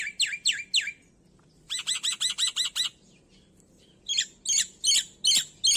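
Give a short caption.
Black-winged myna singing.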